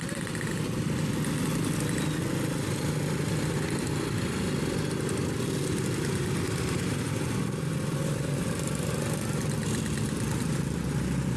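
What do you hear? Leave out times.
Motorcycle engines on the road beside the track: a rumbling mix of motorbikes going by.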